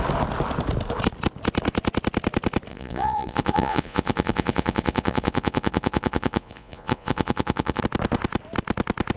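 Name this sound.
paintball marker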